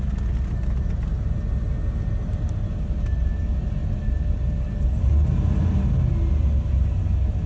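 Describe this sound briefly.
1981 Chevrolet C10 pickup's engine idling low, heard from inside the cab shortly after a cold start, with no fast idle.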